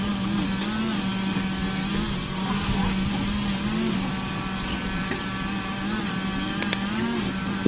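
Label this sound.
motor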